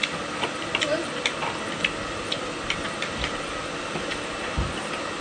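Spoons and forks clinking and scraping against ceramic plates and bowls while eating, in irregular light ticks several times a second, with a couple of dull low knocks about three and a half and five seconds in.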